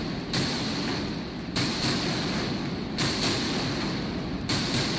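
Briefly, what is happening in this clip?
Aerial fireworks bursting overhead.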